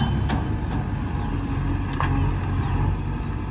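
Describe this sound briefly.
Diesel engines of a JCB 3DX backhoe loader and a Mahindra 575 tractor running steadily, with a few short clanks.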